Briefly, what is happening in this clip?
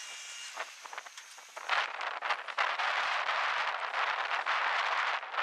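Off-road race buggy's engine near the microphone.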